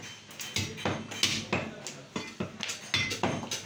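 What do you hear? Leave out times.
Meat cleaver chopping mutton shoulder on a round wooden chopping block.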